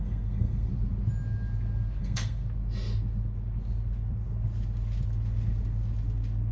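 Steady low hum inside the carriage of an ES2G Lastochka electric train. A sharp click a little after two seconds in is followed by a short hiss.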